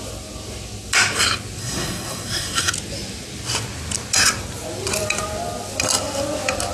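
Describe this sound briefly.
Metal spoon clinking and scraping against a ceramic bowl: a handful of sharp, ringing clinks at irregular intervals.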